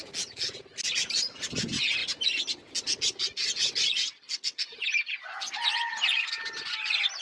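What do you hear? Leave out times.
A flock of budgerigars chattering and warbling, a dense stream of rapid high chirps from many birds at once.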